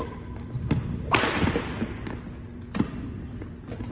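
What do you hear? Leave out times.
Badminton rally.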